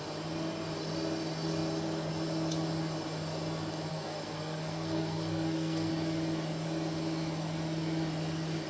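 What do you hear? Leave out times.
A steady mechanical drone holding one low pitch with a few overtones, over a background hiss.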